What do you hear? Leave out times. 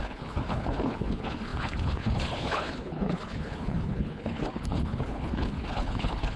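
Wind rushing over an action camera's microphone while an electric mountain bike rolls downhill over a rough trail, with irregular knocks and rattles from the tyres and bike over the ground.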